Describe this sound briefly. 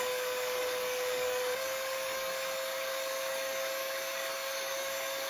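710 W spindle of a desktop CNC router running at high speed with a steady whine while a small end mill cuts a hole into acrylic sheet.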